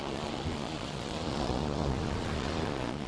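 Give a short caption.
Surf breaking on a sandy beach.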